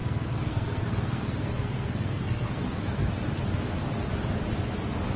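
Outdoor ambience: a steady low rumble with a short, high chirp repeating about every two seconds.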